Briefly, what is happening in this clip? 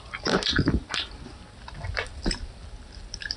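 Close-up eating sounds: a person biting and chewing corn on the cob, with irregular wet smacks and crunches, a few of them sharp and loud.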